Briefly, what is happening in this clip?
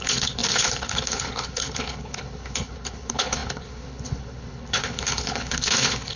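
Eating sounds: braised chicken pulled and chewed, with a spoon and chopsticks clicking against ceramic bowls.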